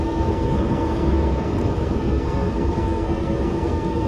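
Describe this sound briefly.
SMRT C151 metro train running along the line at steady speed: a continuous low rumble with two steady humming tones.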